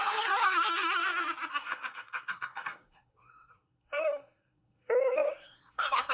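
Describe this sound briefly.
Two men laughing hard in long bursts of belly laughter with quick pulsing breaths.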